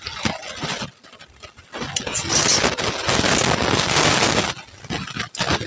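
Close-up crunching of puffed rice (muri) mixed with ghugni being chewed, with a steel spoon scraping and stirring the puffed rice on a steel plate. The sound comes in irregular bursts of crisp crackling after a brief pause near the start.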